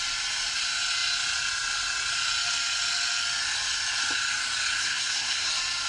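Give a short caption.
Sejoy cordless three-head rotary electric shaver running with a steady whir as it is moved over facial stubble, shaving dry without shaving cream.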